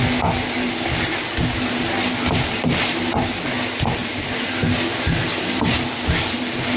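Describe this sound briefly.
Chicken, carrot and onion strips sizzling in a frying pan while a wooden spatula stirs them, scraping and knocking against the pan in irregular strokes.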